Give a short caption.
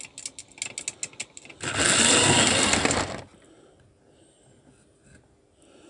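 Hornby model railway coaches rolling along OO-gauge track, their wheels making a rapid, even clicking over the rail joints and points.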